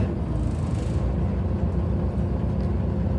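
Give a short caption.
Scania L94UB bus's rear-mounted engine idling, heard from inside the cabin.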